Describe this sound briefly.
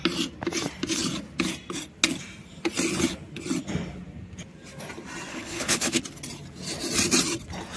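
A flat steel blade scraped over and over across a soft white shale slab, shaving off powdery curls of stone.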